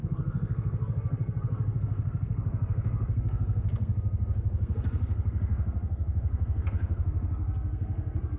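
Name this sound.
engine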